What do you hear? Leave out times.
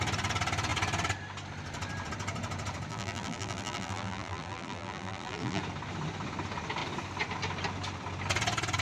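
Diesel engines running steadily: the Swaraj 744 FE tractor's three-cylinder diesel idles alongside a JCB 3DX backhoe loader's engine as the loader works.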